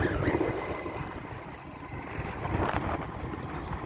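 Wind buffeting a phone's microphone: an uneven, gusty low rush of noise that eases about two seconds in and then builds again.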